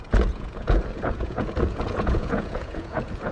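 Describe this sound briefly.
Mountain bike running down a rough natural trail: the tyres rumble over dirt and roots, and the bike rattles and clatters over bumps.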